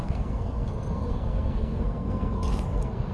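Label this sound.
ambient noise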